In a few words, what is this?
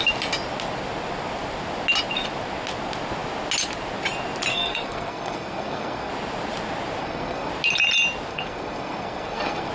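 forge fire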